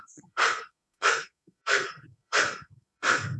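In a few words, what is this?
breathing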